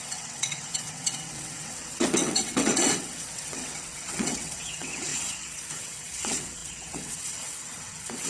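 Cuttlefish, green chillies and tomato slices sizzling as they fry in a pot, while a spoon stirs and scrapes through them with sharp clicks against the pot. The loudest scraping comes about two seconds in.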